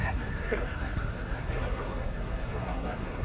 Red Way, York, UK - Farndale Show Soundscape ...
Farndale Show Soundscape ... sounds from the show ground ... stood close to a falconry display team ... lavalier mics clipped to baseball cap ... the bird calling is a lanner saker peregrine hybrid ... voices ... public address system ... dogs ... all sorts of everything ... etc ...